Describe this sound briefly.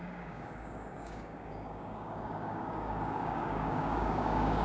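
Cars passing on a road one after another.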